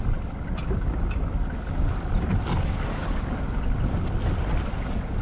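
Wind buffeting the microphone on a boat at sea, a steady low rumble with water noise, and a few faint ticks.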